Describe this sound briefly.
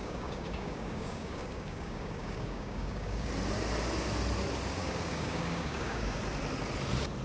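Street traffic noise from passing road vehicles.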